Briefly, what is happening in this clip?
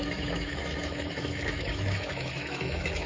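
Water running steadily and splashing in a tub of water.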